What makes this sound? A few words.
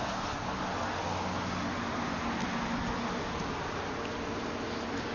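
machine hum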